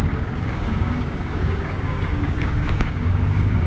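Jeepney diesel engine idling, a steady low rumble, with a single sharp click about three seconds in.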